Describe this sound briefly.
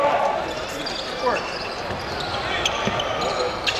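Basketball game sounds on an indoor court.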